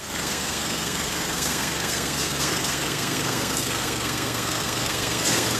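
Light tow truck's engine idling steadily, with a few faint ticks.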